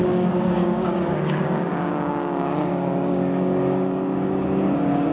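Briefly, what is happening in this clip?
Engines of several race cars circulating together on a circuit, a continuous mix of engine notes whose pitches slowly rise and fall as the cars pass.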